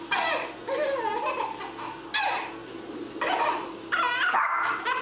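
A baby laughing hard in a string of short fits, about six of them roughly a second apart.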